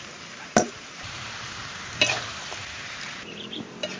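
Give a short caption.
Glass noodles and prawns sizzling in a metal wok as a metal spatula stirs and tosses them, with sharp, irregular clanks of the utensil against the pan over a steady frying hiss.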